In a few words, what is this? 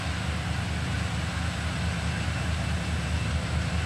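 diesel locomotive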